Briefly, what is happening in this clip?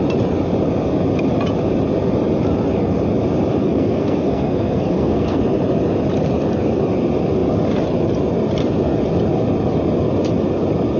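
Propane burner of a bucket foundry furnace running steadily, a constant low rush of gas and flame heating a crucible of molten aluminum. A few faint clicks are scattered through it.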